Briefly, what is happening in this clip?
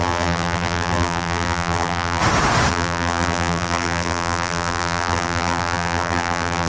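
Wind blowing over the microphone of a crashed drone's camera lying in grass, with no motor running.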